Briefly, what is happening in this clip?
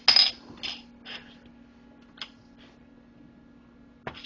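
A bottle cap being batted about by a cat, rattling and clicking.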